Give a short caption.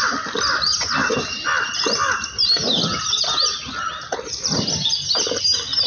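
Many small birds chirping continuously, their short calls overlapping, with irregular soft clicks and rustles underneath.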